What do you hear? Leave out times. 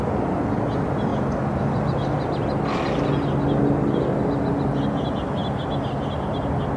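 Outdoor ambience: a steady low drone of distant engines that swells a few times.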